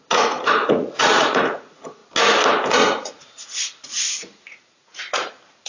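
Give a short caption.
Steel pliers handled on a plywood workbench: a string of irregular knocks, clanks and scrapes as they are picked up, worked and set down on the wood.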